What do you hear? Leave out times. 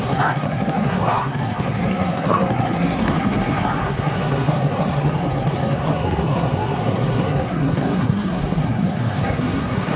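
A boat engine running steadily at a constant pitch.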